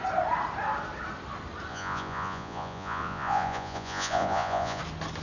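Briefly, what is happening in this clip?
A pen of young dachshund puppies whining and yipping, several at once, in short overlapping high cries.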